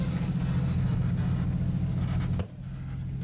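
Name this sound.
car engine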